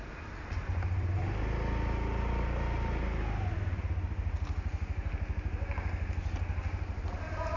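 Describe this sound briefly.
Heavy wind rumble on the microphone of a moving motor scooter.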